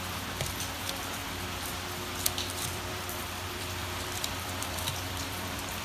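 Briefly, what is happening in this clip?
Knife slicing a fillet away from the backbone of a large sweet lips fish, a quiet cutting sound with a few faint clicks against the bone, under a steady hiss and a low hum.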